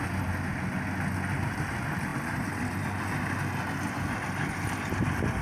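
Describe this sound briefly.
Kubota DC-70 rice combine harvester running as it cuts and threshes, a steady diesel engine drone with mechanical clatter that grows louder as the machine comes up close.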